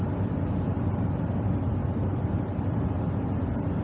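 Steady road noise heard inside a car cabin while driving through a road tunnel at about 55 mph: a low, even rumble of tyres and engine.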